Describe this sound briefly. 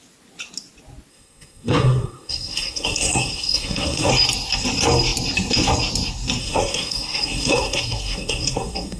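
A hand-cranked meat grinder: one sharp metal knock.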